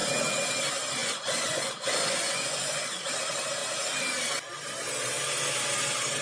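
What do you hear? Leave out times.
Cordless drill with a step drill bit boring through sheet metal backed by plywood, running in long stretches with a few brief pauses, the bit grinding and scraping as it cuts.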